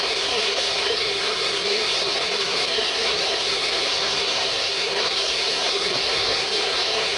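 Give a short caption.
Ghost box, a radio that sweeps through the frequencies, giving out a steady hiss of radio static.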